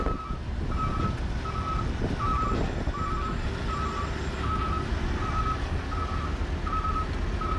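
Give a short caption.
An International dump truck and a LeeBoy 8515B asphalt paver run their diesel engines with a steady low rumble, broken by a few short air hisses.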